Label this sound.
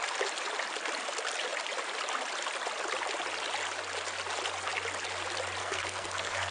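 running water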